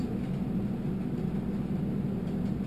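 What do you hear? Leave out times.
Room tone: a steady low hum with hiss.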